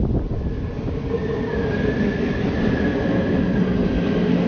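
A vehicle running by: a low rumble with a steady whine in several tones that drift slightly in pitch.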